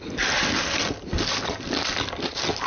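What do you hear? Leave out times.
Close-miked crunching and chewing of fried chicken fingers and french fries, a dense run of irregular crackly bites and chews.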